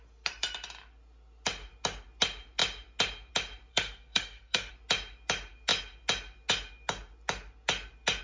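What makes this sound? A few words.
hammer on anvil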